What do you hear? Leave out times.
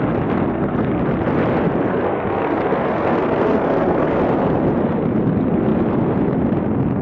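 Airflow rushing over the onboard camera's microphone of a radio-controlled model plane in flight: a loud, steady buffeting wind noise.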